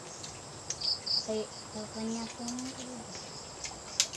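Crickets and other insects chirping steadily, with a pair of louder high chirps about a second in. A person's voice sounds faintly in the middle, and a sharp click comes near the end.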